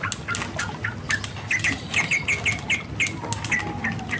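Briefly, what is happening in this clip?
Small birds chirping in the background in rapid, repeated trills.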